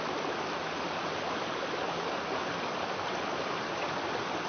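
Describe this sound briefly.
Steady rush of running water, even and unbroken, with no distinct splashes or other events.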